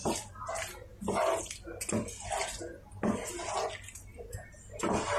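Wooden spatula stirring and tossing creamy fusilli pasta in a frying pan: a run of faint, irregular scraping strokes, several a second or so apart.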